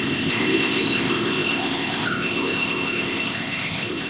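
Steady high-pitched drone of insects, typical of cicadas, holding several even tones, over a low steady rumble.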